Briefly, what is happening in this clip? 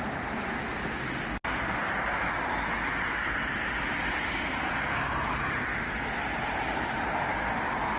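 Steady road traffic noise with vehicles passing one after another.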